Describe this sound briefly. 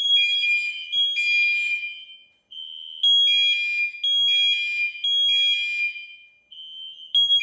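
Fire alarm horns of a home-installed fire alarm system sounding on test in the code-3 temporal pattern: pulsed beeps in groups with short pauses between. Two horns of different pitch sound slightly out of step.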